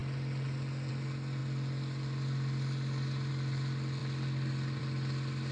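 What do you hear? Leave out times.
Case IH tractor's diesel engine running flat out under load as it pulls a weight-transfer sled in a tractor pull.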